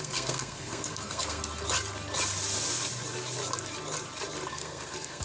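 Thin milky korma sauce sloshing as a plastic spoon stirs it round a non-stick pan, with scattered clicks and scrapes of the spoon against the pan.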